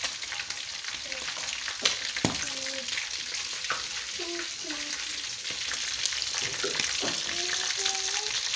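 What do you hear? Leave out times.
Meat pieces deep-frying in bubbling oil in an aluminium wok: a steady sizzle with scattered pops and crackles.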